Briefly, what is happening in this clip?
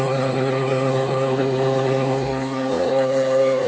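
Six-tooth Walter Blaxx indexable shoulder-milling cutter cutting 42CrMo4 alloy steel on a CNC machining centre: a loud, steady pitched hum with several overtones.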